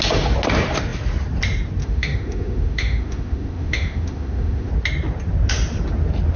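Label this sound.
turn-signal flasher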